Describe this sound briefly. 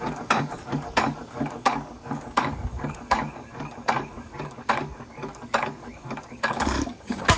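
6 hp headless Witte hit-and-miss engine running.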